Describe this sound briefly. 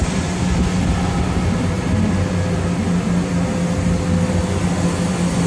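CrossCountry Class 170 Turbostar diesel multiple unit running past, its underfloor diesel engines giving a steady drone over wheel and rail noise.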